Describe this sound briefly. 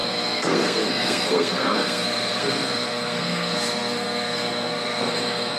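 Steady electrical hum from the switchgear and equipment in an electrical room, broken by a few sharp clicks or knocks.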